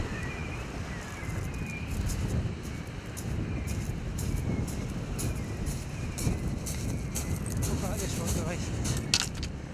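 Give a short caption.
Wind buffeting an unshielded headcam microphone, with the crunch of footsteps on shingle.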